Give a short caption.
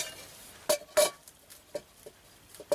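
A carved wooden stick grinding and tapping fresh mint leaves in a stainless steel cup, the cup ringing at each stroke.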